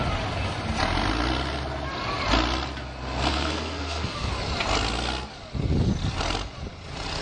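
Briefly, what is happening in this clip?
Engine of a self-propelled bale stacker truck running steadily as it picks up and stacks hay bales.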